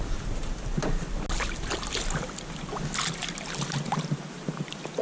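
Scattered small clicks and knocks of a zander and a landing net being handled in a boat, with one sharper knock about a second in.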